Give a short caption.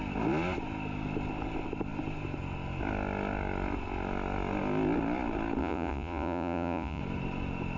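Motocross dirt bike engine revving hard through a practice lap, its pitch climbing and dropping again and again as the throttle opens and closes.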